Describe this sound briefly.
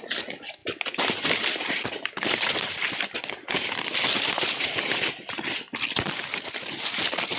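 Dense rustling and crackling of weeds and brush, with quick footsteps and jostling of the handheld phone, as someone moves fast along an overgrown channel bank.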